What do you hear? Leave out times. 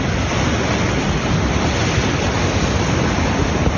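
Heavy storm surf crashing over a seawall and washing across a flooded walkway: a steady, loud rush of breaking water.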